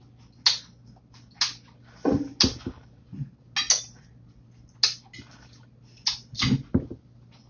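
Cutlery clicking and scraping against a salad dish while eating, a dozen or so irregular sharp clicks and knocks.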